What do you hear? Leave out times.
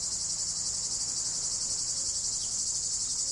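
Cicadas buzzing in chorus.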